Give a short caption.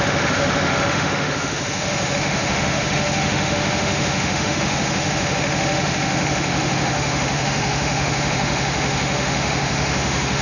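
Large band sawmill running as its blade rips lengthwise through a huge teak log, a constant loud mechanical drone.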